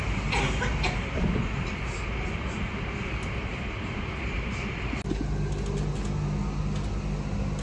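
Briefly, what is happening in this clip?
Inside a moving passenger train: the steady hum and rumble of the train running along the track.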